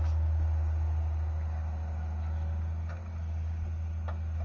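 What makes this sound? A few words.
excavator engine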